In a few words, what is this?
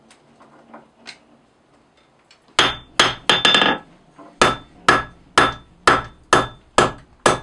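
hammer and anvil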